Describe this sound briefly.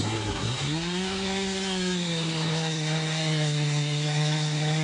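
Gas chainsaw cutting through a felled tree trunk, running at high revs.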